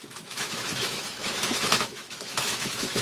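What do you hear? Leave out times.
Thick clear plastic wrapping rustling and crinkling in irregular surges as it is handled and pulled away from a spring-bed mattress.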